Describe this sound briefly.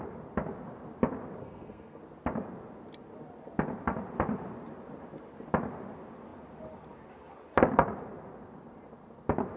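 Aerial firework shells bursting: about a dozen sharp bangs at uneven intervals, each trailing off in an echo.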